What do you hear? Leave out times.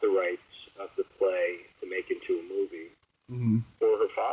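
Only speech: a man talking in an interview.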